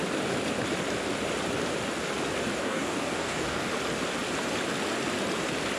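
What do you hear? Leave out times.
Mountain stream water rushing steadily over rocks and small riffles.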